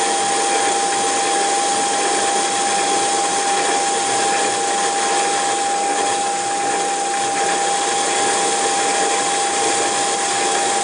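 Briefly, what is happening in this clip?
Metal lathe running, its cutting tool turning a spinning mild steel bar, with a steady whine through an even, unbroken machining noise.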